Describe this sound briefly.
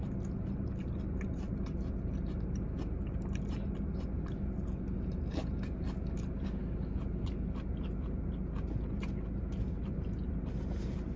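Close-up chewing and biting of a burrito bowl of lettuce, rice and chicken, with small clicks and scrapes of a fork in a molded-fiber bowl, over a steady low hum.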